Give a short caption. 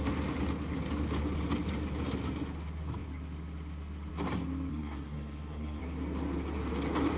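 Diesel engine of a Case 445CT compact track loader running steadily as the machine drives about on gravel.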